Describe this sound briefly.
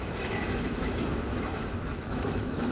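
Škoda 15T low-floor tram pulling away and passing close by, its motors and wheels rumbling on the rails with frequent sharp clicks over the track.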